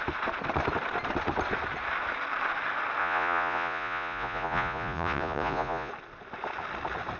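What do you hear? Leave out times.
Electric mountain bike's tyres crunching and rattling over a loose gravel and sand track, with many sharp clicks and knocks from the bike jolting over stones.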